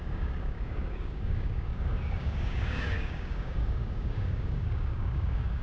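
Wind buffeting a GoPro action camera's microphone during a road-bike ride, a steady low rumble, with a brief louder hiss about two and a half seconds in.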